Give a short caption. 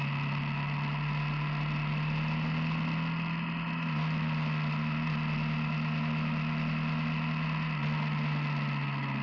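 Quad bike's engine running while riding along a road, its pitch steady.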